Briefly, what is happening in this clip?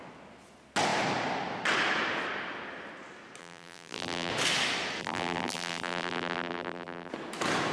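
Spanish Legion honour guard's drill.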